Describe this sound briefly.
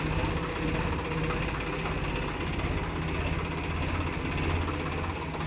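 Swaraj tractor's diesel engine running steadily at low revs.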